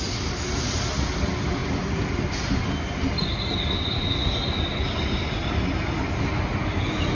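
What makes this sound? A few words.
train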